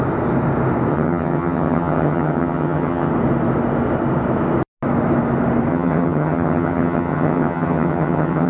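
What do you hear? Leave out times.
Steady in-flight drone of a Boeing 737-900ER's CFM56-7B turbofan engines and rushing airflow, heard inside the cabin at a window seat beside the engine, with a low steady hum under the rush.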